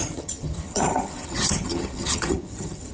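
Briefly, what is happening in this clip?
Pots, a lid and utensils being handled, giving scattered clinks and knocks.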